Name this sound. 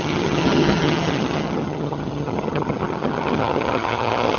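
waves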